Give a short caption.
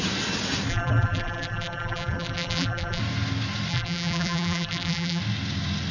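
Canadian National diesel freight locomotive working as it leads a train of tank cars: a loud, steady low engine drone with rail-car noise.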